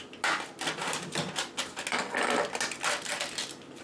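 A spoon stirring and scooping gritty ground white stone in a jar. It makes an irregular run of sharp scrapes and clicks, loudest about half a second in and again around two and a half seconds.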